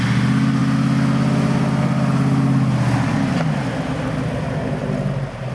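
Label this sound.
truck engine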